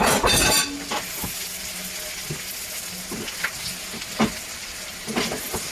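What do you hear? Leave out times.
Beef strips and bell peppers frying with a steady low sizzle in a nonstick pan, stirred with a spatula.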